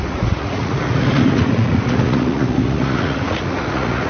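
Wind rumbling steadily on the camera microphone, with a few faint scuffs.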